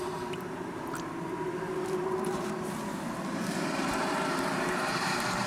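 Steady mechanical hum over a rushing noise, like a motor running nearby, growing a little louder and hissier about four seconds in.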